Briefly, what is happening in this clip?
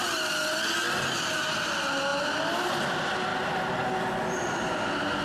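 Nissan 200SX drift car's engine revving hard, its pitch swinging up and down again and again as the car is held in a slide, with tyres squealing against the concrete.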